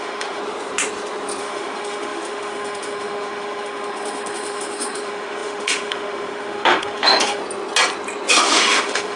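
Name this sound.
spoon in pan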